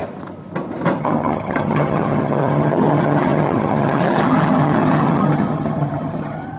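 A tall steel-framed stadium tower collapsing under long-reach demolition excavators: a series of sharp cracks and snaps as the structure gives way, swelling into a loud crash as it topples about three and a half seconds in, then a rumble that slowly dies away. The excavators' diesel engines hum steadily underneath.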